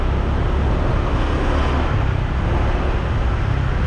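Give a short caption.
Steady ride noise of a motorbike moving through town traffic: a low wind rumble buffeting the microphone over the bike's engine and tyre and traffic noise.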